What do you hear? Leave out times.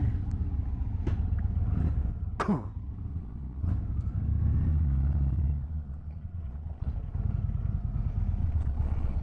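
V-twin cruiser motorcycle engines running as the bikes pull away and ride at low speed, the engine note dropping off briefly a few times.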